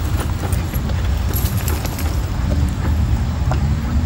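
Footsteps of people walking on a brick paver path, short hard clicks of shoe soles, over a steady low rumble.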